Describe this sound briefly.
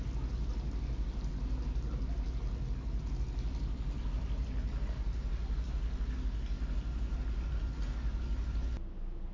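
Steady rushing noise over a deep rumble, heard out on the deck of a moving ferry: wind on the microphone, the ship's engines and water churning in the open-air bath.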